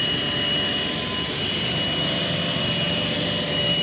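Table saw running steadily, its blade spinning: an even whirring hiss with a thin high whine that does not change.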